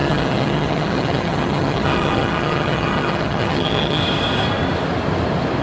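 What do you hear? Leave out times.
Steady engine and traffic rumble around a diesel locomotive moving slowly through yard points.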